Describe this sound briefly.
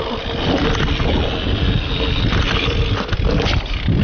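Wind buffeting the microphone over BMX tyres rolling and scraping on hard ground, with several sharp knocks from the bike landing or hitting the riding surface.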